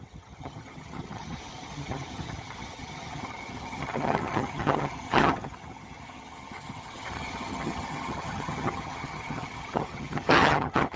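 Storm waves breaking and surf rushing on a beach in a strong wind, with gusts hitting the microphone. Sharper rushes come about four and five seconds in, and the loudest near the end.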